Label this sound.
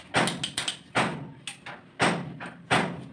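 torque wrench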